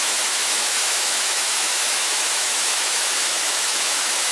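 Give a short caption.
A steady, even hiss that does not change, strongest in the high end, with no clicks or breaks.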